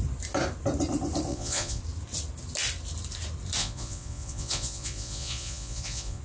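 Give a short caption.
Tape being picked and peeled off plastic packaging by hand: irregular small crackles and clicks, with a few sharper snaps.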